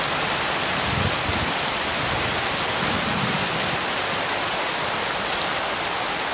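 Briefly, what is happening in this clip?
Heavy rain falling steadily in a summer thunderstorm.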